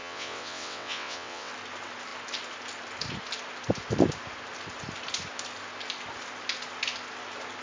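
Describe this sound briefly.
Light rain falling: a steady hiss of rain with individual drops striking close by, and scattered louder clusters of drips.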